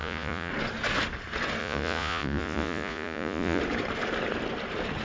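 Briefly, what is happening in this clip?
Mountain bike ridden over rough, muddy trail. Tyre noise, chain and frame rattle, and wind buffeting the GoPro's microphone run together, broken by sharp knocks from bumps.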